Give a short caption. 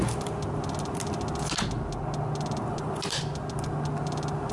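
Jelly slime made with instant snow powder being stretched, folded and squeezed by hand, giving irregular wet clicks, crackles and squelches.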